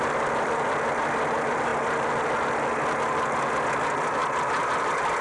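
New Holland 3630 tractor's diesel engine running steadily under heavy load, hauling a loaded grain trailer hard enough that the tractor's front wheels lift off the ground.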